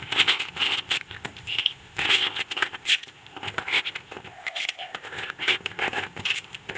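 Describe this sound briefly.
Green mussel shells clattering as handfuls are dropped into a wide metal pan of seafood in sauce: a quick, irregular run of sharp clicks and clacks of shell on shell and on the pan.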